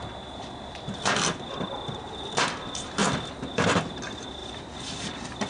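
A kitchen knife chopping carrots on a plastic cutting board: separate sharp knocks of the blade striking the board, a second or so apart, with a few lighter taps near the end.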